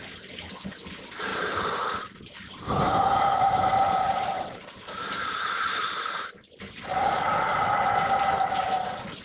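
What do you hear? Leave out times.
Water running at a bathroom sink.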